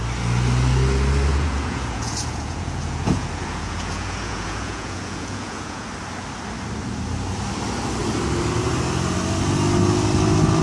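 Car engine running at the curb, then pulling away, its pitch rising as it accelerates near the end. A single sharp click sounds about three seconds in.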